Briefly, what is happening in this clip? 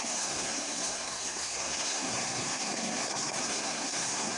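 Asian elephant wallowing and rolling in a muddy pool, churning thick mud water with continuous sloshing and splashing.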